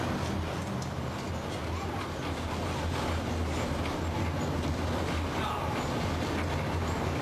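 Streetcar running along its rails, heard from inside the car: a steady low rumble and rattle. The sound cuts out for an instant near the end.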